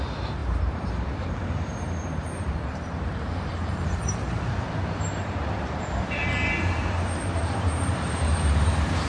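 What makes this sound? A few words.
street traffic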